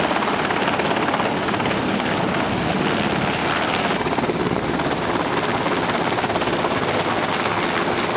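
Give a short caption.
MH-60S Sea Hawk helicopter's rotors and twin turboshaft engines, loud and steady, with rushing wind noise.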